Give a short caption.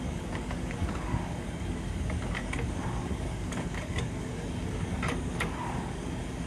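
Spanner clinking and tapping on an air compressor's metal pipe fittings at irregular intervals, over a steady low machinery hum.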